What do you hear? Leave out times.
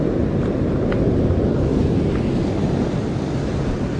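Steady wind noise on the microphone, with the wash of ocean surf against the rock ledge beneath it.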